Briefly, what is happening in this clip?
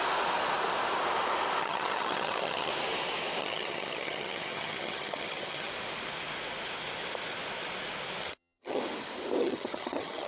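Small waterfall spilling over a stone weir into a pool.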